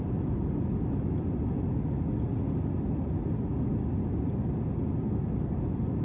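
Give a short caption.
Cabin noise of an Airbus A321 taxiing: a steady low rumble from the jet engines at taxi power.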